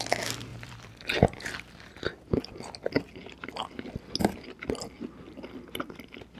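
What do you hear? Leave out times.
Mouth sounds of a man biting and chewing cheese pizza.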